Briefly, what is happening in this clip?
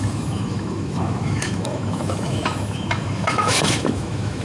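Small wet clicks and taps as a baby macaque sucks on and handles a milk bottle.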